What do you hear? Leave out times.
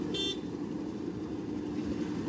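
JCB backhoe loader's diesel engine running steadily as it works the backhoe arm over a dump truck.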